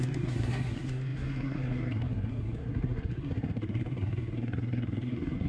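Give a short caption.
ATV (quad bike) engine running steadily as it is ridden along a trail.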